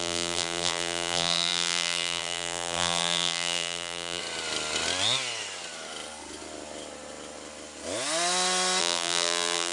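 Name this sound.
chainsaw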